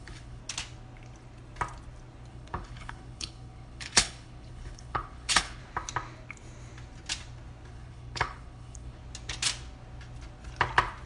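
Pineapple rings laid one after another onto an aluminium-foil-lined baking pan: soft, irregular taps and foil crinkles, about one a second.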